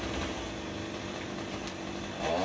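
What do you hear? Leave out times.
Two-stroke chainsaw revved in repeated bursts, its pitch climbing and falling each time, dropping back to a lower idle between bursts.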